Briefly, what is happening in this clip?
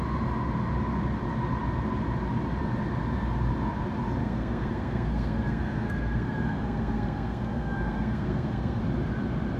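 Hikari Shinkansen train running at speed, heard from inside the passenger cabin: a steady rumble with faint whining tones that fall slowly in pitch.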